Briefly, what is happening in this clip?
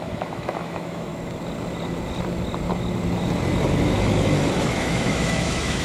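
A car (an SUV) driving past close by and across the rail crossing.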